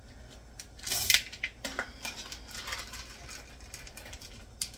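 Chocolate chips being shaken out of a tipped glass jar into a measuring cup: scattered rattles and small clicks, the loudest run about a second in.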